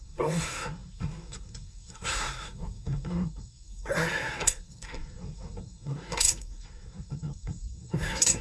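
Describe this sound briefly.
Half-inch drive ratchet working a 9/16-inch bolt deep in a boat engine bay.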